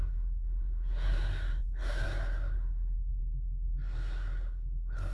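Heavy human breathing, five breaths each under a second long, over a loud, low drone that pulses rapidly.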